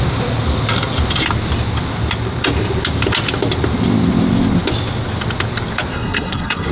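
Irregular light metallic clicks and taps of hand tools and bolts as the throttle body is bolted back onto the engine.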